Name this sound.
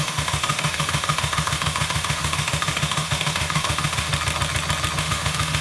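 power drill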